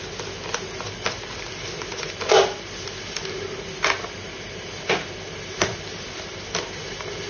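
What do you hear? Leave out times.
Scattered light clicks and taps of a precision screwdriver handled against small metal screws and the laptop's drive bracket as the hard drive's retaining screws are worked loose.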